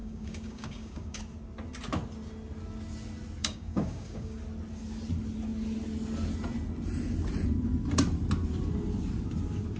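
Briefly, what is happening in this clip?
A ship's cabin door being worked: the metal lever handle and latch click and knock several times as the door is opened and swung shut. Under it runs the steady low hum of the ferry's engines.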